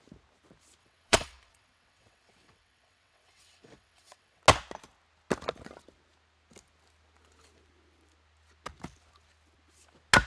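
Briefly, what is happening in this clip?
Rinaldi Calabria 700 g axe splitting small logs on a chopping block.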